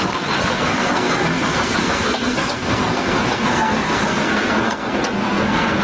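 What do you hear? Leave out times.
Model railway goods train running on the track: a continuous rattle of wheels on rail.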